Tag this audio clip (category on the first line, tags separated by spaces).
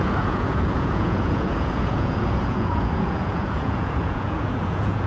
Sound effects > Vehicles
Tram city urban